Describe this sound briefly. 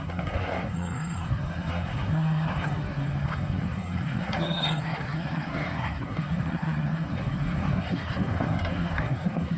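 Jeep Wrangler engine running steadily at low revs as the vehicle crawls over rocks, with a low, even engine note.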